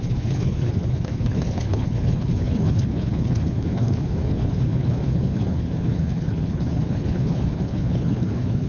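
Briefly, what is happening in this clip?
Steady low rumble of engine and rolling noise inside an Airbus A330-200's cabin as the airliner moves along the ground.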